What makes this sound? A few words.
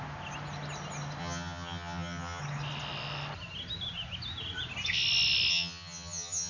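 goose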